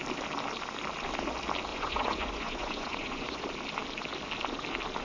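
Pot of salted water with fusilli pasta at a rolling boil, bubbling and popping steadily.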